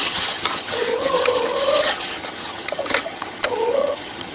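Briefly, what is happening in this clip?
Domestic cat making low, wavering yowls.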